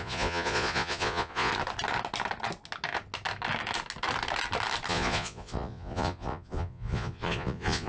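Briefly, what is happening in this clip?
Clear plastic packaging tray crackling and clicking as it is flexed and an action figure is pried out of it: a rapid, irregular run of sharp clicks and crinkles, with a few louder snaps.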